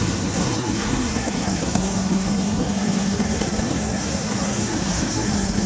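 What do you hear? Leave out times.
Cruiser motorcycle engines running at highway speed alongside the car, blended with steady wind and road noise. The engine note shifts up and down a few times.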